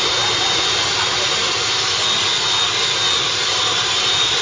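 Electric hand mixer running steadily, its twin beaters whipping egg whites into meringue in a stainless steel bowl: an even whirring hiss with a thin, high motor whine.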